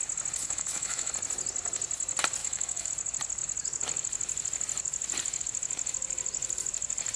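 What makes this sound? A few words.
insects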